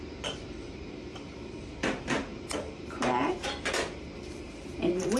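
A metal utensil beating a raw egg in a small ceramic bowl, making rapid clinks several times a second from about five seconds in: an egg being whisked for egg wash. Before that come a few light knocks and short vocal sounds.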